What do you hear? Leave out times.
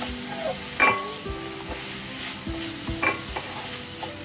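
Diced vegetables (freshly added tomato and capsicum) sizzling in hot oil in a metal kadai while a spatula stirs them, with steady frying hiss and sharp knocks and scrapes of the spatula against the pan.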